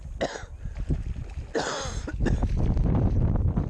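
Strong wind buffeting the microphone as a steady low rumble, broken by a short throaty human sound about two seconds in.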